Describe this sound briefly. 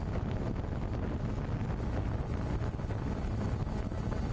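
Quadcopter drone's electric motors and propellers running steadily, heard through its own on-board camera, with a low hum, a rushing hiss and some wind noise on the microphone.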